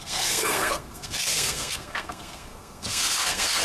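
A plastic pattern-making ruler sliding and scraping across a sheet of drafting paper in three short strokes as it is repositioned.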